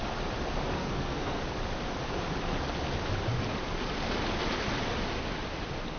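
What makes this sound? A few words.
sea water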